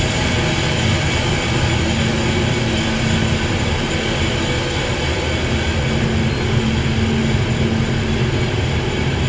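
KONE traction elevator car travelling down between floors, heard from inside the cab: a steady running rumble and hiss with a faint low hum.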